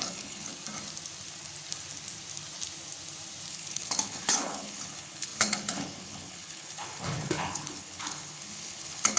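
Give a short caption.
Raw banana kofta balls sizzling steadily as they deep-fry in oil in a kadhai.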